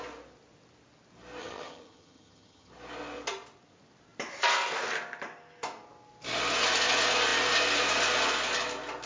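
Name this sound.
weigh filler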